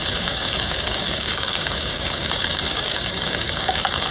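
Marbled beef steaks and a cube of beef fat frying in a pan, a steady fine sizzle and crackle of hot fat. A couple of small clicks near the end as metal tongs go in to turn the meat.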